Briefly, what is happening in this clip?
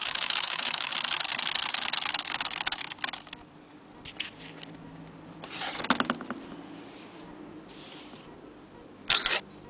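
1870 Maxfield Agenoria sewing machine stitching through fabric.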